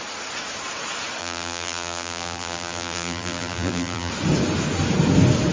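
Steady rain hiss with a low roll of thunder that swells in the second half and is loudest near the end.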